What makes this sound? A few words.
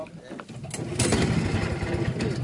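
outboard motor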